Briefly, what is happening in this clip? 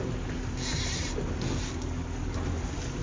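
A 90 hp outboard motor running steadily under the boat, with water churning and washing around the hull and stern that surges in three short hisses, and wind on the microphone.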